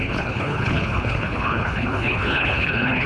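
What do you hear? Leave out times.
Indistinct voices of onlookers in a large gym hall over a steady background din.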